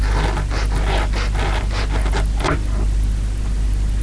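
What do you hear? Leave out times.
Kitchen knife sawing back and forth through an Umaibo puffed corn snack stick on a cutting board: rapid scraping strokes.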